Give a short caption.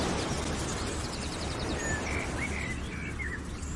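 Outdoor nature ambience: small birds chirping and trilling now and then over a steady rushing background noise.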